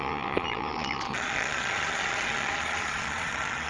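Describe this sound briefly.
A motor vehicle passing on the road.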